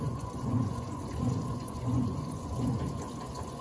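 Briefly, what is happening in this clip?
Electrolux LTA15 direct-drive washing machine filling with water for the final rinse.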